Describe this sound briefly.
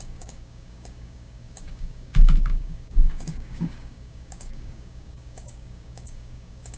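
Computer keyboard keystrokes and mouse clicks, a few scattered taps.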